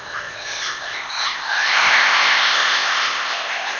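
Audience laughing: scattered chuckles at first, then the laughter swells louder about halfway through and eases off a little toward the end.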